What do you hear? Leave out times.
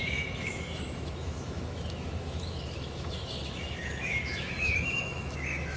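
Birds singing outdoors in repeated short chirping phrases, over a steady low background rumble.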